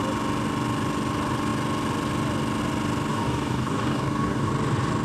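An engine running at a steady idle: an even, unchanging hum and rumble with no revving.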